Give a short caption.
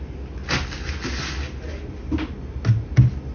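Kitchen-counter handling noise.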